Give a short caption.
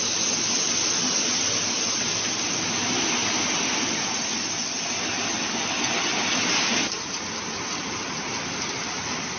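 Crushed stone (gitti) pouring and sliding out of a tipping tractor trolley: a steady rushing hiss, with the Mahindra 475 DI tractor's engine running underneath.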